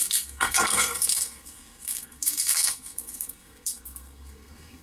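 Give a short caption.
Irregular clatter and scraping of kitchen utensils and dishes being handled, short sharp clinks with a few longer scrapes between quiet gaps.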